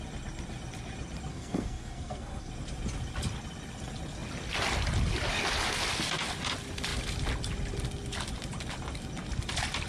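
Boat motor running with wind on the microphone. A louder rush of noise comes about four and a half seconds in, followed by scattered clicks and knocks.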